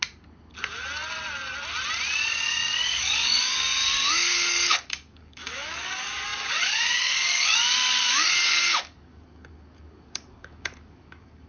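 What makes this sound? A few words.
impact driver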